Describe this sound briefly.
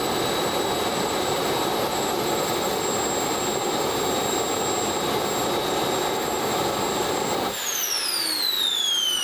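Small RC jet turbine engine running on Jet A fuel at about 33,000 rpm, a steady roar with a high whine.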